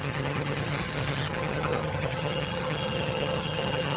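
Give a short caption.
Small auto-rickshaw engine running with a fast, steady chug in street traffic.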